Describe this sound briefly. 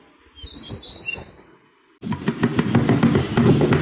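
Wood glue squeezed from a plastic bottle onto a board end, with a few faint squeaks.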